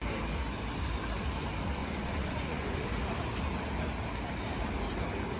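Busy city street ambience: steady road-traffic noise with a deep rumble, and faint voices of passers-by.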